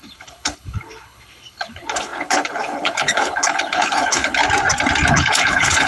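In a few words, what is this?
diesel engine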